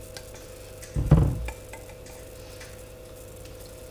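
Wet cake-batter ingredients poured from a glass measuring jug into a glass mixing bowl, mostly quiet over a faint steady hum. One short, dull thump comes a little over a second in.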